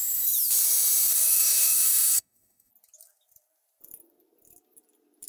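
Power tool running hard on metal for nearly three seconds, a hissing whine that drops slightly in pitch and grows louder about half a second in as it takes load. After it cuts off come faint clicks and clinks of saw chain and a wrench being handled.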